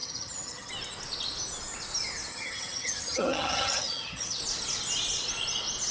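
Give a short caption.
Songbirds chirping and singing in a dawn chorus.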